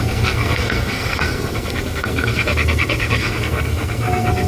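A dog panting hard, with a few sharp clicks in among the breaths.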